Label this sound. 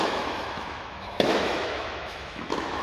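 tennis racket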